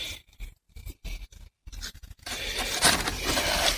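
Cardboard scraping and rubbing as the flap of a cardboard box is folded down and pressed shut: short scratchy sounds with quiet gaps at first, then steadier rubbing from about halfway.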